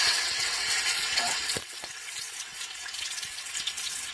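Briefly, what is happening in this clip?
Masala-coated pomfret frying in hot coconut oil in an aluminium pot.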